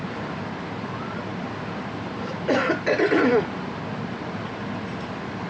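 A woman coughing and clearing her throat for about a second, around three seconds in.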